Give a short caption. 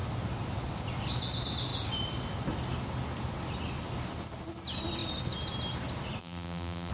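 Flies and other insects buzzing close by in a steady low drone.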